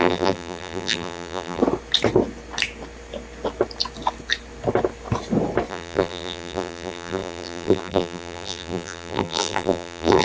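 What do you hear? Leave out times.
A person eating close to the microphone.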